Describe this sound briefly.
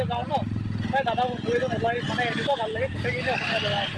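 A man talking, over a steady low rumble of road traffic.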